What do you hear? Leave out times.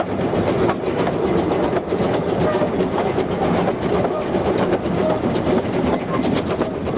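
Narrow-gauge steam train running along the line, heard from on board: a steady running noise of wheels on the rails, flecked with small clicks.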